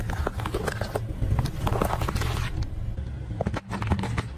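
A car tyre slowly crushing bell peppers and then eggplants: a run of crackling, snapping and squelching over the low rumble of the car.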